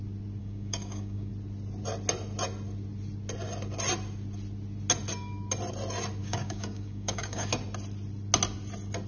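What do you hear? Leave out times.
A spatula clicks, taps and scrapes irregularly against a nonstick frying pan as a pancake is loosened and flipped, over a steady low hum.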